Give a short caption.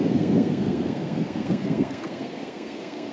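Sea surf washing on a beach, with gusts of wind buffeting the microphone.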